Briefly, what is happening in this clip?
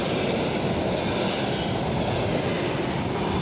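A container train of loaded flat wagons rolling past at speed, close by. Its steel wheels make a steady, loud rumble on the rails, with scattered clicks and knocks as they pass over the rail joints.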